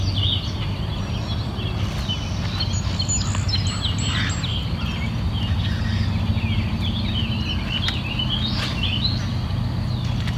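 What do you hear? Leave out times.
Many small birds chirping and singing in quick, varied phrases throughout, over a steady low hum.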